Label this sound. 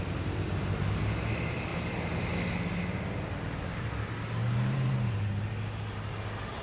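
traffic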